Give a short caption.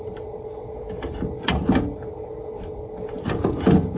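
Channel-lock pliers clicking and knocking against the fitting as the replacement air vent's threaded cap on a tankless water heater's circulator pump is tightened down. There are a few separate clicks.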